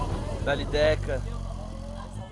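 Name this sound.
motorcycle engine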